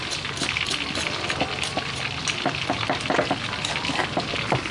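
Kitchen knife cutting onto a round wooden chopping block, with a pestle working in a stone mortar: irregular light taps and knocks, a quick cluster of them about midway and a sharper knock near the end.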